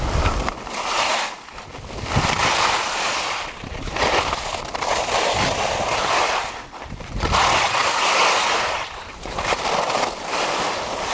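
Skis sliding and scraping over packed snow through a run of turns, a rushing hiss that swells and fades every second or two. Wind rumbles on the microphone now and then.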